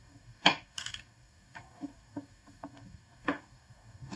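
Steel mortise chisel clicking and knocking against the wood as it is set and worked by hand in a mortise: a few scattered sharp clicks, the loudest about half a second in, followed by a brief scrape.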